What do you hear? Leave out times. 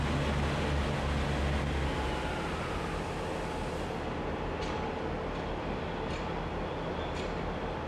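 Class 143 Pacer diesel railbus pulling away, its underfloor diesel engine giving a strong low drone as the rear of the unit passes.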